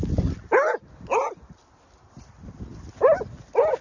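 A dog barking in play while dogs chase each other: four short, high barks, two about a second in and two more near the end. A brief low rumble comes at the very start.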